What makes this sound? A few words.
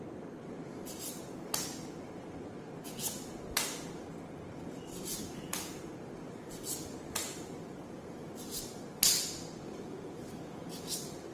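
taps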